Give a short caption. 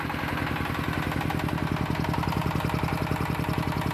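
Dongfeng S1115 single-cylinder diesel engine running steadily just after a hand-crank start, a loud even diesel clatter.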